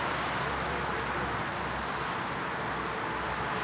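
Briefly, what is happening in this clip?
Rolls-Royce RB211 jet engines of a Boeing 767-300ER airliner making a steady rushing noise as it lands and rolls out on the runway.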